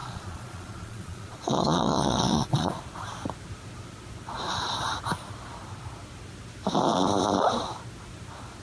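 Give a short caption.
A small black-and-tan dog snoring in its sleep.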